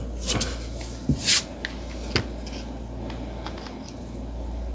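Handling noise from a stone and a small flashlight held in the hands: a few short rubs and clicks, the loudest about one and a half seconds in, over a low steady hum.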